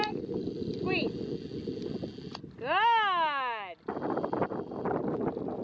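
Wind buffeting the microphone, with a loud, drawn-out call of about a second, about three seconds in, that rises and then falls in pitch.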